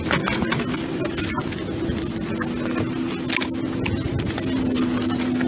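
Light clinks and scrapes as a terracotta chimney pot is set down on a wire grill over bricks, with one sharper clink about three and a half seconds in. A faint steady hum runs underneath and grows slowly louder.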